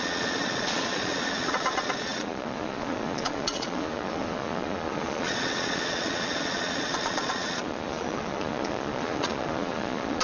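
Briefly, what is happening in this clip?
Engine assembly-line machinery running steadily.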